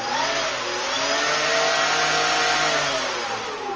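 Twin Dualsky brushless electric motors and propellers of an RC Twin Otter model running forward under throttle. The whine climbs in pitch at the start, holds steady for a couple of seconds, then falls away from about three seconds in as the throttle is eased back.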